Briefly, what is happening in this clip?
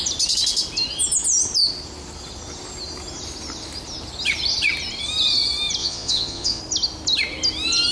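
Woodland songbirds singing: short bright phrases of quick repeated notes, coming in bursts one after another with brief pauses between them.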